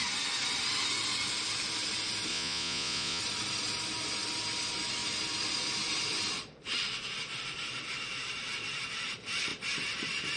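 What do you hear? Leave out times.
Small LEGO Mindstorms EV3 electric motors and their plastic gear trains whirring as a LEGO robotic arm drives its joints. The whine rises and falls in pitch as the motors speed up and slow down, and it stops briefly between moves.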